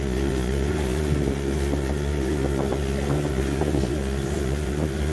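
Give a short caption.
Motorboat engine running steadily under way, with water splashing against the hull.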